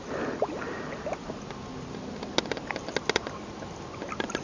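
Light splashing in shallow river water as a foul-hooked white sucker thrashes at the surface and is grabbed by hand. This is followed by a scattered series of sharp little clicks and ticks.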